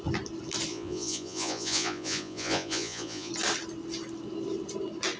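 Tarot cards being shuffled by hand: a run of short clicks and rustles, with a louder knock just after the start.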